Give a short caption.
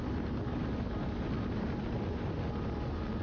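Sport motorcycle engine heard from the rider's seat.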